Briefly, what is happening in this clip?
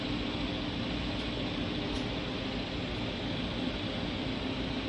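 Steady machinery drone of the container ship Maersk Montana under way, under a constant rushing noise, heard from the open deck.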